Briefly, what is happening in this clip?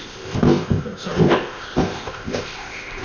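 Panini Flawless briefcase-style boxes being handled: about half a dozen short knocks and scuffs, spaced irregularly.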